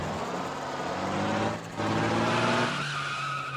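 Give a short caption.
Truck engine sound rising and falling in pitch, with three drawn-out tyre squeals of a hard skid as the truck brakes to avoid hitting a cat.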